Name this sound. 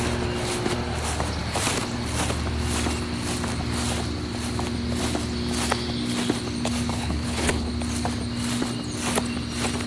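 footsteps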